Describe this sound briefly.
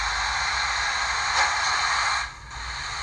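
Steam hiss played by the Zimo MX659 sound decoder, a Manor class steam sound project, through the small speakers of a Dapol OO gauge GWR Mogul model.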